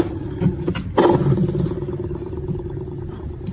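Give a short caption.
Scraping and rustling of hard plastic vacuum parts and a paper manual being handled, with a few sharp clicks as parts are fitted. The vacuum motor is not running.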